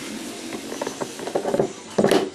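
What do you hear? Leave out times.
Steel machine parts (gear shafts, a bearing and a sleeve) clinking and knocking as they are handled and set down.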